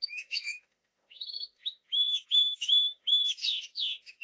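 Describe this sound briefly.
Budgerigars singing: quick high chirps and fast chattering warbles.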